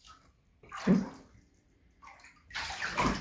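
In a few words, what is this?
water splash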